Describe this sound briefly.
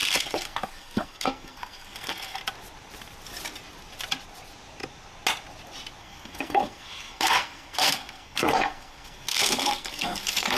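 Wood being chopped and broken.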